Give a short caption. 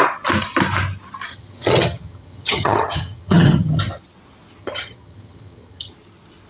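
Induction cooktop being reassembled by hand: plastic casing parts and the glass-top cover rubbing, clicking and knocking into place, in three busier stretches with scattered single clicks between.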